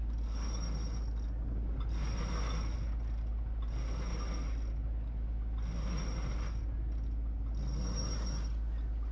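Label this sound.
sailboat winch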